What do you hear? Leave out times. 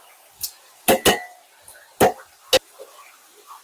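Water splashing and running in a kitchen sink.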